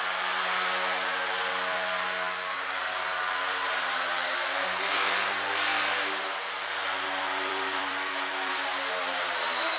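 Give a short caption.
Electric motor and propeller of a Breeze Pro FP3 indoor foam RC plane whining continuously, its pitch and loudness rising and falling with the throttle.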